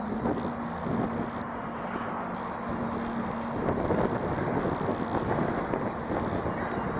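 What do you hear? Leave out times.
Wind buffeting the camera microphone: a steady, uneven rush.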